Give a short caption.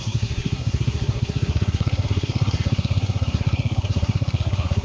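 Road traffic passing close by: motor tricycles, cars and a truck go by one after another over a steady low engine hum.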